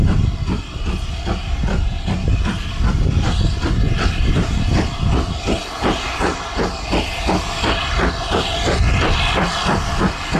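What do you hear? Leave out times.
GWR 42xx 2-8-0 tank engine 4270 working a train.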